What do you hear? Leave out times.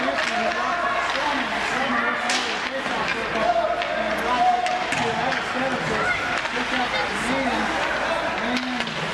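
Spectators talking in the stands of an ice rink, voices going on throughout, with a few sharp knocks from play on the ice.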